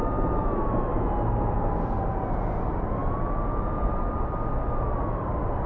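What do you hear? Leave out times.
Distant siren wailing.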